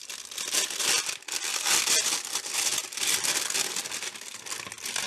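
Stiff crinkly plastic parts bag being handled, crumpled and pulled open by hand. It gives a loud, continuous crinkling rustle.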